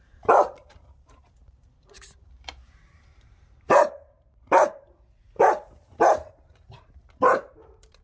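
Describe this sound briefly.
A large dog barking.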